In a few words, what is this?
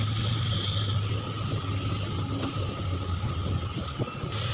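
diesel engine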